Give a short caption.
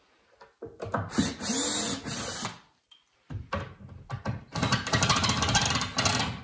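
DeWalt cordless drill/driver running in five separate bursts with a high motor whine, turning screws in a fibreboard panel.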